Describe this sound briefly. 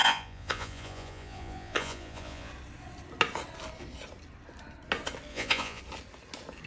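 A spoon stirring chopped tender jackfruit with spices and water in a clay pot.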